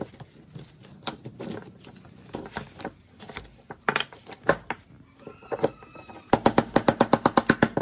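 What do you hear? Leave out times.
Rusted metal parts of an old Makita cordless saw being knocked and rattled apart by hand.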